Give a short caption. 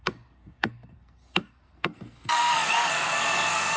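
A power tool's motor running in stretches with a steady whine, the first run winding down in pitch as it stops. Between the runs come wooden knocks and a few loud thumps.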